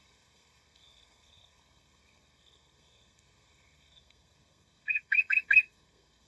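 Yellow-vented bulbul (trucukan) giving four loud, short notes in quick succession about four and a half seconds in, after a few faint high chirps.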